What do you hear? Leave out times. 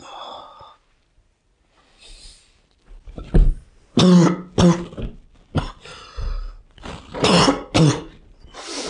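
A man coughing and clearing his throat in repeated harsh fits.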